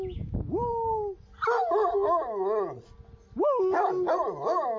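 A dog howling: two short cries that fall in pitch, then two long howls whose pitch wavers up and down.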